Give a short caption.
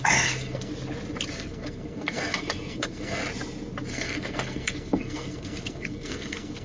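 Eating and drinking noises inside a car: scattered rustles, scrapes and clicks of food wrappers and cups, chewing and sipping through a straw.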